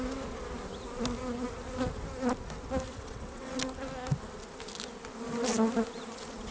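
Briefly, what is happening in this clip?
Honeybees buzzing over an opened hive, a steady hum that swells and fades as bees fly about.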